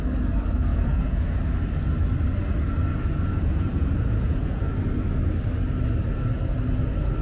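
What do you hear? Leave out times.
City street ambience dominated by a steady low rumble of traffic, with a faint high steady tone coming and going.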